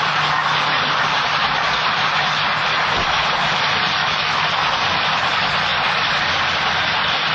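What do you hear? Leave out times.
Steam locomotive, LNER A4 Pacific 60019 Bittern, letting off a steady hiss of steam with a faint low hum underneath and no exhaust beats.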